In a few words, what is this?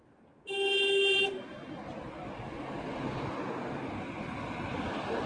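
horn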